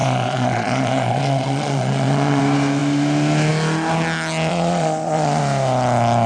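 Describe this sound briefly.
Hillclimb race car engine running hard up the hill, its pitch rising and dropping again and again as it revs through gear changes.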